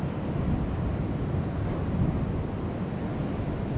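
Ocean surf washing steadily against a rocky shore, with wind buffeting the microphone.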